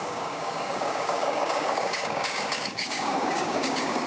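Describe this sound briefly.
S-Bahn electric multiple unit running along the platform, its rail noise growing louder as it draws near.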